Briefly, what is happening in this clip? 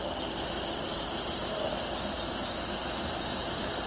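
Model trains running on a layout's track, a steady, even noise, with voices murmuring faintly underneath.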